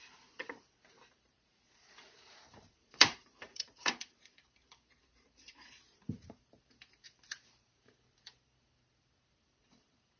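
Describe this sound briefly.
Scattered faint clicks, scrapes and rattles of hand tools working at a VW engine's timing-belt tensioner pulley.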